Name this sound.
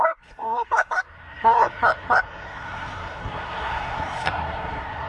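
goose call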